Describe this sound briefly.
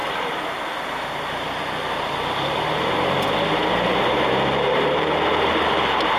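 A car's engine and road noise, heard from inside a moving car. The sound grows louder as the car pulls away and gathers speed, with the engine note climbing upward several times.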